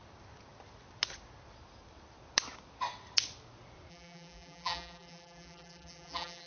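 Dry twigs snapped by hand for kindling: six separate snaps a second or so apart, three of them sharp and crisp, the others softer and crackly.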